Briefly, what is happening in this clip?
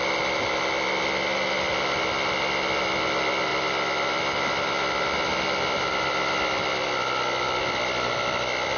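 Coido 12-volt portable air compressor running steadily while inflating a car tyre, its pressure climbing from about 21 to 41 psi.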